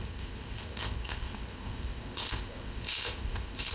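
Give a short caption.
Dried squid being torn apart by hand, with irregular crisp snaps and crackles as the dry strips split.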